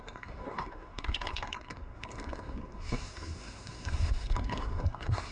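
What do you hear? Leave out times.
Aerosol spray paint can.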